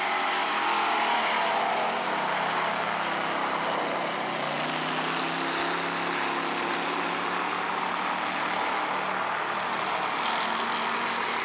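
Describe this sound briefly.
A dirt-track stock car's engine running hard through practice laps, its pitch rising and falling as it revs and lifts.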